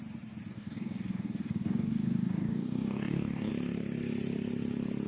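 Police motorcycle engines running as the escort bikes roll slowly past. The steady engine drone grows louder about one and a half seconds in and eases off near the end.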